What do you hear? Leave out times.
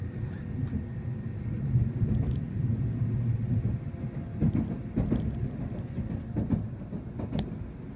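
Running noise inside a Hikari Shinkansen passenger car.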